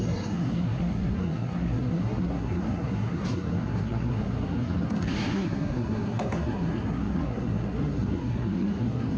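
NJ Transit Multilevel commuter train standing at a station platform, a steady low hum throughout, with two sharp clicks and a short hiss a little past halfway.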